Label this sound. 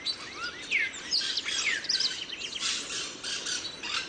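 birds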